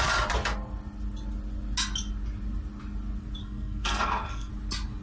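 Stainless steel pot lid handled over a cooking pot: a loud scraping clatter at the start, a sharp metal clink about two seconds in, then another clatter and clink about four to five seconds in. A low steady hum runs underneath.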